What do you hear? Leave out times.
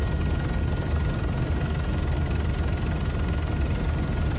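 Steady drone of an aircraft in flight heard from inside the cabin: a low rumble with an even rushing hiss and a faint steady whine.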